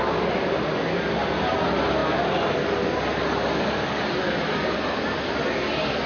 Sevilla, Provinz Sevilla, Spanien - Sevilla - Ayuntamiento de Sevilla - wedding in uniform
At the Ayuntamiento de Sevilla in the evening at the white night. A wedding in uniform - soldiers building a line with swords salut for a couple. The wedding crowd taking pictures and applaud.
international city sounds - topographic field recordings and social ambiences